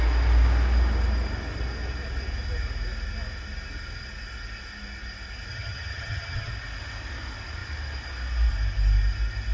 Sandėlių g., Kaunas, Lithuania - Large gas box
Combined stereo field and dual contact microphone recording of a big industrial gas pipe box. Steady hum of gas + cars driving nearby. Recorded with ZOOM H5.